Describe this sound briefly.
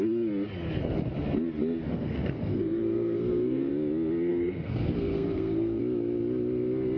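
Yamaha Blaster quad's two-stroke single-cylinder engine being ridden hard, heard from the seat: its pitch climbs and drops back over and over as the throttle is opened and closed.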